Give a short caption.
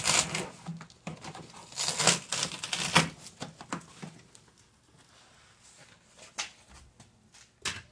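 Foam water shield being peeled off a car's inner door frame: the adhesive tears and the sheet crinkles in irregular bursts.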